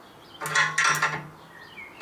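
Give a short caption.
A 14 mm wrench tightening the nuts that fix the handle to a ceramic kamado grill's metal lid band: about a dozen irregular, sharp metallic clicks and clinks, each with a brief ring.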